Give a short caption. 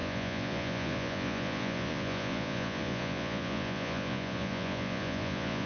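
Dundee Dam's falls on the Passaic River: water pouring over the dam with a steady, unbroken roar.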